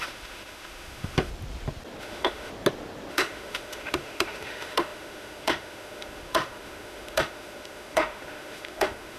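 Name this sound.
knife chopping wood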